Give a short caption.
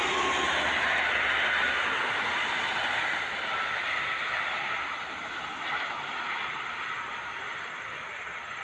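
Motorway traffic passing.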